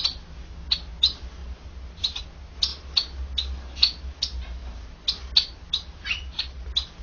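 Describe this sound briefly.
Zebra finches in a cage calling.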